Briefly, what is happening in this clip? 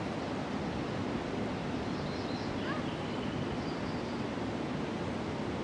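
Steady rushing outdoor noise.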